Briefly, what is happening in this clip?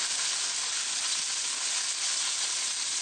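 Marinated beef strips sizzling loudly in hot oil in a nonstick wok.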